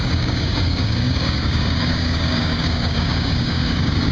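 Vehicle engine idling steadily, a low, even rumble with a faint steady hum that comes in about one and a half seconds in.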